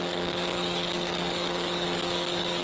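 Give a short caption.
Brushless electric motor and propeller of a Cularis RC motor glider running steadily under power, heard from the onboard camera as a steady whine.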